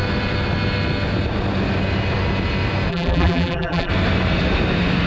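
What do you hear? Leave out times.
Kawasaki Ninja motorcycle engine running steadily under way, with a steady rush of wind noise.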